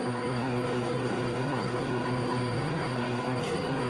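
1985 Bridgeport R2E3 (Boss 8) CNC milling machine standing powered up at idle: a steady hum and whir with several fixed tones, and a couple of faint ticks.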